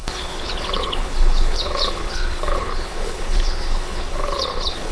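Fallow deer buck croaking over and over, the rutting call of a fallow buck, over a steady low rumble.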